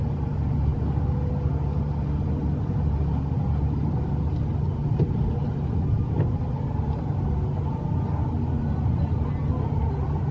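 Small amusement-ride boat's motor running with a steady low rumble as the boat moves along.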